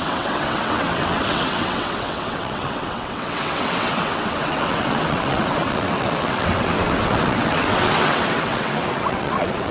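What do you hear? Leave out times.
Small waves breaking and washing up over a sandy beach.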